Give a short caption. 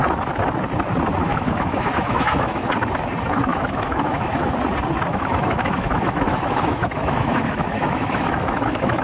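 Ernakulam–Tatanagar Express running, heard from on board: a steady rush of wheel and wind noise.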